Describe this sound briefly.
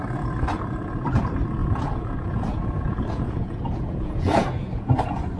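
Alpine coaster sled running down its steel tube track: a steady rumble from the wheels on the rails, broken by irregular sharp clacks.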